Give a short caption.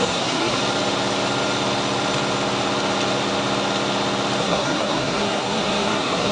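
A steady machine hum from a kitchen appliance, even throughout, over soft sizzling from shredded banana heart frying in a pan.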